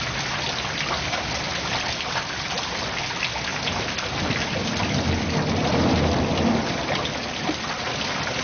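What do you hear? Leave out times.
Heavy thunderstorm rain falling steadily.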